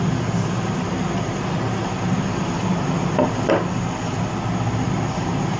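Two light clicks about three and a half seconds in, a small ceramic bowl knocking against a glass mixing bowl as eggs are tipped in, over a steady room hum.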